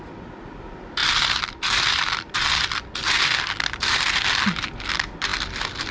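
Hand rummaging through a plastic basket of small skull beads, the beads clattering against each other and the basket. The clatter starts about a second in as a run of loud bursts, and the bursts grow shorter and choppier near the end.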